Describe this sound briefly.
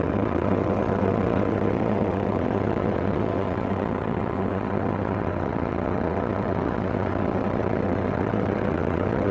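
Tractor engine running steadily while towing a hay rake through a mown field, an even low hum with mechanical rattle-like noise above it.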